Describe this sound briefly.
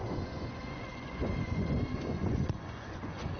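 Tribred Pon-e electric trike rolling along a sidewalk under power: wind buffets the microphone over a steady rumble of wheels on concrete.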